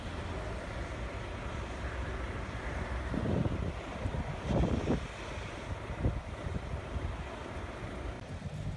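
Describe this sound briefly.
Heavy diesel machinery at an aggregate plant, an excavator among it, running with a steady low hum that swells now and then.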